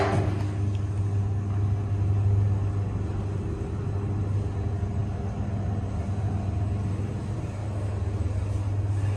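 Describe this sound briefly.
Thyssenkrupp traction elevator car travelling up, heard from inside the cab as a steady low hum.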